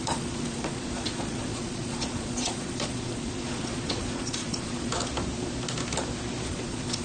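Light, irregular clicks and ticks of a small precision screwdriver working the screen-mounting screws in the metal side frame of a laptop display panel, over a faint steady hum.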